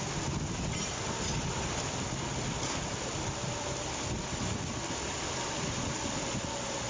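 Wind buffeting the microphone, a rough low rumble, with a faint steady hum underneath.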